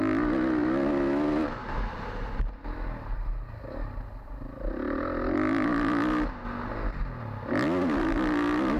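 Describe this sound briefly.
Dirt bike engine heard from on the bike as it is ridden on a motocross track, revving hard and backing off again and again. The pitch climbs through each burst of throttle and drops in the short lulls between them.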